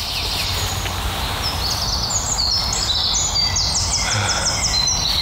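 Birds chirping in quick, high, repeated notes and trills over a steady outdoor background hiss, fading in from silence at the start. A short, dull low sound stands out a little past halfway.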